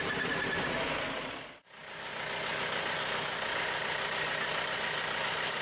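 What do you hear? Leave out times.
Vehicle engine and road noise, in several short clips with brief drops to silence between them.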